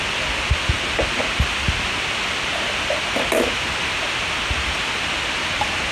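Steady background hiss with a few soft low bumps and a single sharp click about three and a half seconds in.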